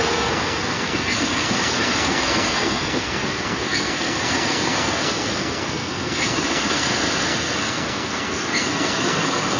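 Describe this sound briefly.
Amtrak passenger train of bilevel Superliner cars rolling past close by: a steady rush of wheels on rail and moving air.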